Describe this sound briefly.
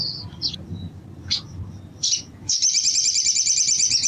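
Male olive-backed sunbird singing.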